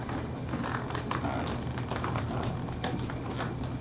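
Light scattered taps and scuffs of shoes on a stage floor as actors step and shift into a crouch, over a steady low hum of room noise.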